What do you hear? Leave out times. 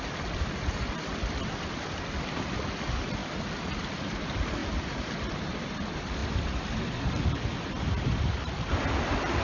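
A shallow, rocky mountain river rushing over stones.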